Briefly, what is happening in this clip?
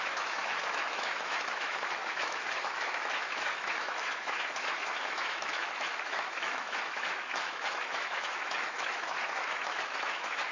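An audience applauding, long and steady.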